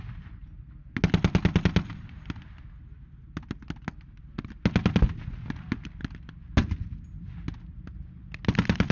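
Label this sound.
machine gun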